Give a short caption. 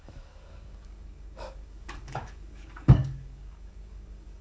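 A kettle being handled on a kitchen counter.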